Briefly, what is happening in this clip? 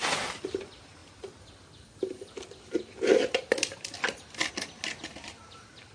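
Red plastic water dipper knocking and scraping on a concrete floor as it is set down and baby monkeys climb on and tip it.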